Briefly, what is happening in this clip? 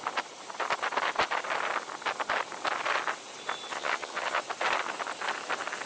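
Wind rushing and buffeting over the microphone of a camera on a moving motorbike, in irregular gusts.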